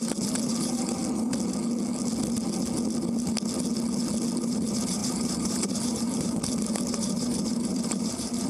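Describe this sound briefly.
Steady road rumble of a bicycle rolling over asphalt, picked up by a camera mounted low on the bike, with a constant low hum and a few light rattling clicks.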